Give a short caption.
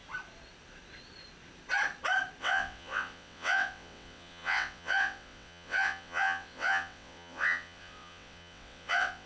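A dog barking.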